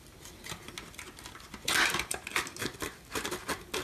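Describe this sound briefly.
Clicks, scrapes and rattles of a server power supply's sheet-metal case and plastic insulating sheet being handled as the circuit board is worked loose.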